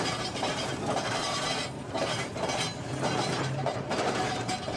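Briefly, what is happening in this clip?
Excavator-mounted hydraulic concrete crusher (pulverizer) crushing reinforced concrete: a dense, irregular run of crunching, cracking and clinking as concrete breaks and chunks fall.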